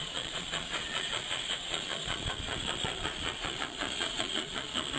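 Steam tank locomotive working close by: rapid, even chuffing over a steady hiss of steam.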